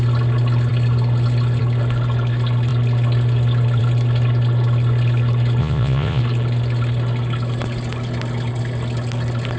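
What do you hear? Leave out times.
Insignia washing machine running a quick wash cycle.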